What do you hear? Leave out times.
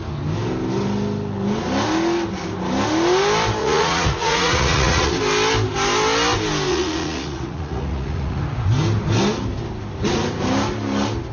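Drift car engine revving hard, its pitch swinging up and down over and over.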